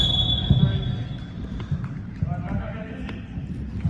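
Indoor soccer game in a large hall: the ball and feet thudding on turf and players' voices calling out, over a low reverberant rumble. A brief high ringing tone at the very start fades away over about a second and a half.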